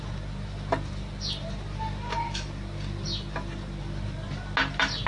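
A few sharp clicks of objects being handled on a wooden table, the loudest two close together near the end. Short, high, falling chirps recur faintly in the background over a low steady hum.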